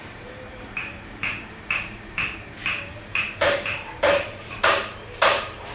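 Hammer blows in a steady rhythm, about two a second, each with a brief metallic ring; the blows from about halfway on are heavier and louder.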